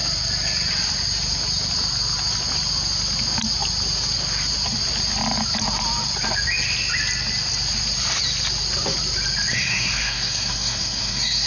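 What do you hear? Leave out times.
Steady high-pitched insect drone.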